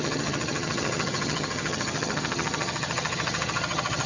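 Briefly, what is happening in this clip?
Yanmar TF85 single-cylinder diesel engine being cranked over.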